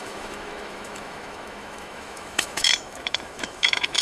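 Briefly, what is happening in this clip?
A few knife strokes on a wooden cutting board.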